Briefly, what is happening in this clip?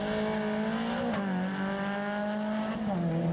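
Rally cars at full throttle on a tarmac sprint course, engines revving hard and dropping back again and again as they shift and brake for the corners, with tyre squeal.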